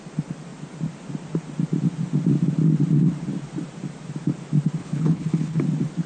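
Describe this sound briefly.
Camera handling noise.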